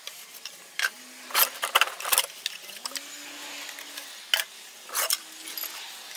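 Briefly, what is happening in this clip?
Irregular clatter of hard objects being handled and set down: many sharp knocks and taps, with a few brief low squeaks.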